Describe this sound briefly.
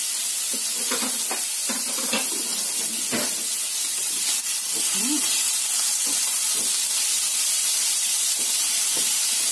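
Cubes of pork fatback (salo) sizzling steadily in a frying pan as their fat renders out, with scattered sharp pops.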